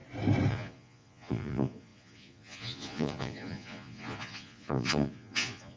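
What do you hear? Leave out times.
Scattered light clinks and knocks of a fork against a steel bowl and plates as food is lifted out and laid down.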